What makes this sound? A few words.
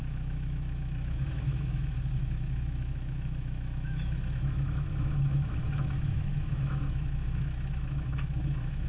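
car engine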